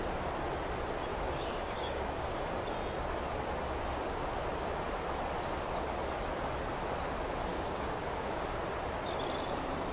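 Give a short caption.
Steady rush of flowing river water.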